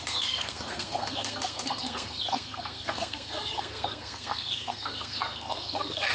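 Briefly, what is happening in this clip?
Free-range native chickens clucking around a yard.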